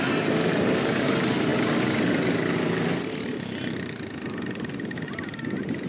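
ATV engine running loud for about three seconds, then dropping to a quieter engine sound.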